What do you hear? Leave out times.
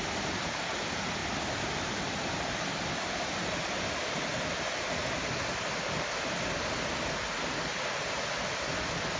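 Water pouring down a man-made tiered rock waterfall and splashing into the pool below: a steady, even rush.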